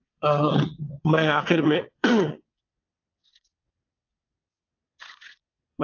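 A man's voice speaking for about two seconds, then a pause of near-silence with a faint breathy sound near the end.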